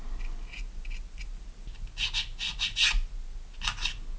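Light scratching and rubbing strokes of a small applicator worked over a plastic scale-model undercarriage leg during weathering, a few strokes a second, with a quick run of stronger scratches around the middle and one more near the end, over a low steady hum.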